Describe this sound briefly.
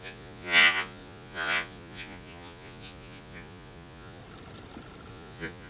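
Close-up eating sounds from a gooey cookie skillet dessert eaten by hand: chewing and wet mouth clicks.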